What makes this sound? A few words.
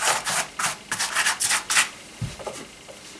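paintbrush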